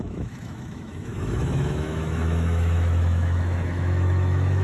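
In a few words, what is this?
outboard motor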